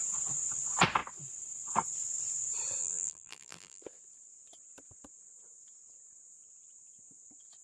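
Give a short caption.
Steady high-pitched chirring of insects, with scattered faint clicks and knocks.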